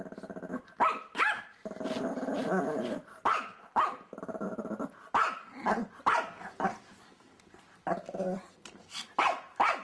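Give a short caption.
Two small dogs squabbling over a toy.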